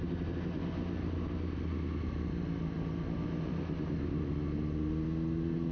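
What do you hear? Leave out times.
Triumph Street Triple 765 RS's inline three-cylinder engine pulling a ridden motorcycle, its revs climbing and falling in long, slow sweeps.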